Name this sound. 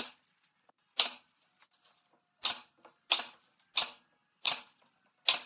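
nail gun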